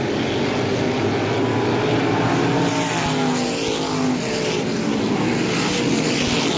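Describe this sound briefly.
Engines of small winged sprint cars racing on a paved short-track oval, several engine notes rising and falling again and again as the cars accelerate down the straights and lift for the turns.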